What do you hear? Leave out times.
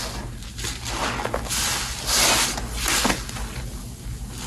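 Soap-soaked sponges being squeezed and wrung by hand in a basin of thick suds: irregular wet squelches and foamy crackling, over a steady low hum.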